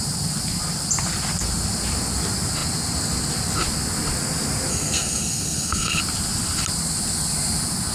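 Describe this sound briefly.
Steady, high-pitched drone of insects chirring over a low rumble.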